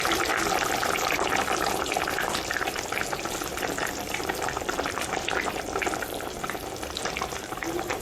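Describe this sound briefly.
Red-oil sauce with beef and tripe simmering in a stainless pot, a faint bubbling and crackling that slowly fades, while dried-okra (djoumblé) paste is scraped into it from a bowl.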